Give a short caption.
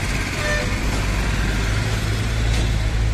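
Busy street ambience: a steady rumble of road traffic with a brief vehicle horn toot.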